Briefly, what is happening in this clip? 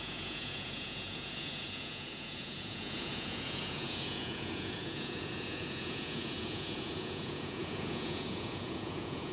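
Jet airliner's engines running as it taxis past: a steady rush with a high whine on top.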